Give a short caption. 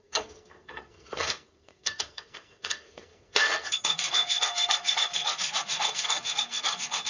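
Hand file rasping across a metal casting clamped in a bench vise, cleaning rough edges off the casting. A few light knocks and handling clicks come first.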